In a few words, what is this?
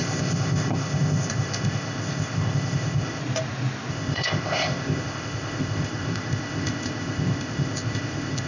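sizzling oil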